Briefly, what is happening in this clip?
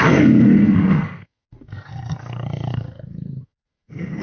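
Leopard calling.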